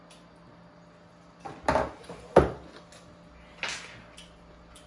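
Table-side handling knocks: two dull knocks close together about two seconds in, the second the loudest, then a lighter knock near four seconds.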